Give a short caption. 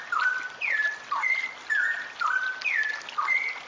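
Female straw-headed bulbul (cucak rowo) calling in a long, rapid ropel.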